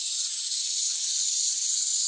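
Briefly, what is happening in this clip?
Wind-up clockwork motor of a toy elephant kit whirring, a high hissing whir.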